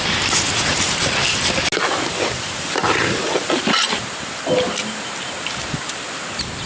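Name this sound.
rice pouring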